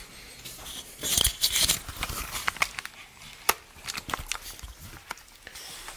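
Irregular soft knocks and clicks of footsteps on a wooden floor and of a handheld camera being handled, with a brief rustle about a second in.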